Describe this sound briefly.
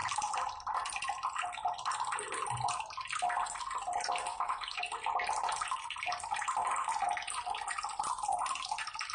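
Water trickling and splashing steadily, a continuous burbling wash of sound.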